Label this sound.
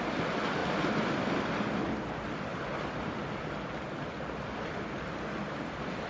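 wind and waves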